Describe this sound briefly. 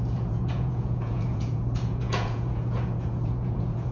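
Classroom room tone during quiet seatwork: a steady low hum.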